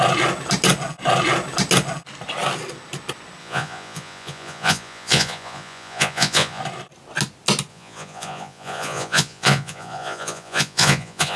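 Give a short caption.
Fingerboard clacking on a wooden tabletop: irregular sharp clacks of the small deck and wheels popping off and landing, often in quick pairs.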